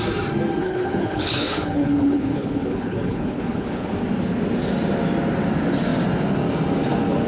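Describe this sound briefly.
Sydney Trains electric suburban train running slowly along the platform, with a steady whine from its motors and the rumble and squeal of wheels on rail.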